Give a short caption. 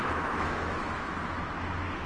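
Road traffic: vehicles passing one after another.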